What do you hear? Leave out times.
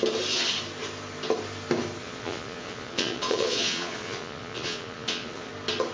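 A slotted metal spatula stirring and scraping a sizzling onion, tomato and green-chilli masala around a metal cooking pot, with sharp clinks of the spatula against the pot. The masala is being fried down with a little water.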